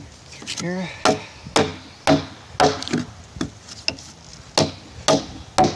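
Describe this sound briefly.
Framing chisel struck with a mallet, chopping out a mortise in a hewn timber beam.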